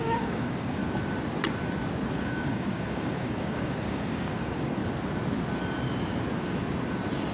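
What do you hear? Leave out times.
A steady, high-pitched drone of insects calling in the woods.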